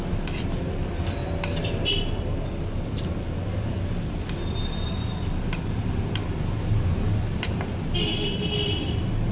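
Fork and spoon clinking and scraping on a ceramic plate, with a dozen or so sharp clicks, a couple of them ringing briefly, during a meal of rice and tocino. Under it runs a steady low rumble.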